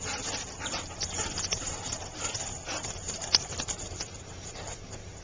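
Two dogs play-fighting: growls and snaps mixed with irregular scuffling of paws on gravel, and a sharp click about three and a half seconds in.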